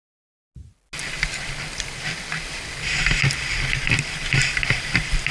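About a second of silence, then skis sliding over snow, with short sharp scrapes and clicks coming irregularly, roughly every half second.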